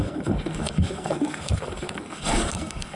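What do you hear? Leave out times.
Handling noises from a kayak and its fishing tackle: about five light, sharp clicks and taps against a faint wash of water.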